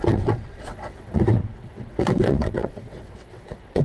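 Plastic lower radiator fan shroud being fitted back into place: several irregular hard knocks and clatters as it is pushed and seated.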